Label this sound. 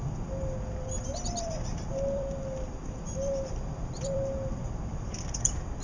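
bird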